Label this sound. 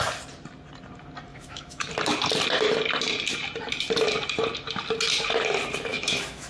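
dog chewing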